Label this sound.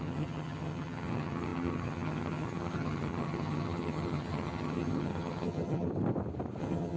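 wind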